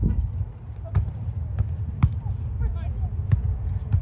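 Beach volleyball rally: four sharp slaps of hands and forearms striking the ball, about a second in, near two seconds, loudest just after two seconds, and again at three and a half seconds, over a steady low rumble.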